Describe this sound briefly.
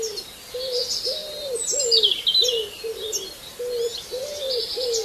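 Dawn chorus of wild birds.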